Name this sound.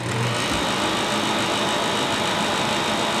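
table saw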